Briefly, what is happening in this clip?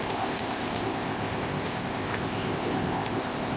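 Steady hum of car engines idling in a parking lot.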